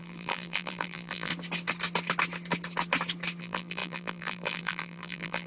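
Hands mixing raw chicken liver with starch in a plastic bowl: a fast, irregular run of wet squelches and clicks, after one sharp tap at the start, over a steady low hum.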